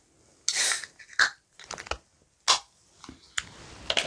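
A can of Pepsi Zero Sugar Mango being cracked open by its pull tab: a brief hiss and sharp clicks of the tab. The loudest click comes about one and a half seconds in, another near the middle, and a few smaller ones near the end.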